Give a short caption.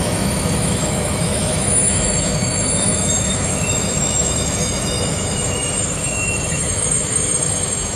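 Passenger train rolling past on a near track.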